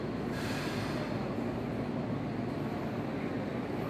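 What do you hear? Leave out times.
A Sendai Subway Namboku Line train pulling slowly into an underground station platform and braking to a stop, running with a steady rumble and some wheel squeal.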